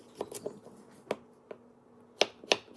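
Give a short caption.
Kitchen knife chopping cucumber and green onions on a wooden cutting board.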